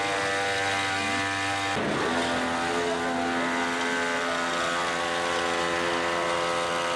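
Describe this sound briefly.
Small two-stroke engine of a backpack motorised sprayer running steadily at high speed while it sprays disinfectant.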